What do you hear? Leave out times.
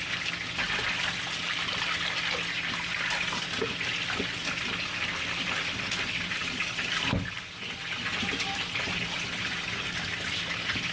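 Kitchen tap running into a stainless steel sink as dishes are rinsed by hand, water splashing over a glass jar and bowls. A few sharp knocks sound.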